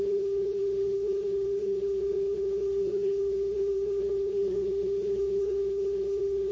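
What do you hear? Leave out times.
A steady line-up reference tone at the head of a videotape, one unbroken mid-pitched tone over low hum and tape hiss. It cuts off suddenly, leaving only the hum and hiss.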